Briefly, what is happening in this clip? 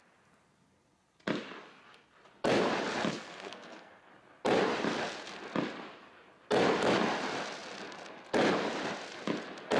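Argento Iris, a 36-shot 25 mm fireworks cake, firing shot after shot.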